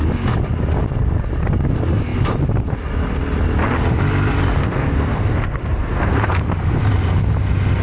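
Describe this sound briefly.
Yamaha Ténéré 700 parallel-twin motorcycle engine running while riding off-road, with wind noise on the microphone.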